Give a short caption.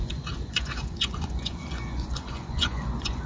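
A person chewing a mouthful of food close by.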